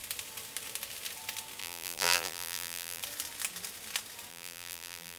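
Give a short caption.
Glutinous rice and Chinese sausage sizzling in a wok as a metal spatula stirs and scrapes it, with a few sharp knocks of utensils against the wok.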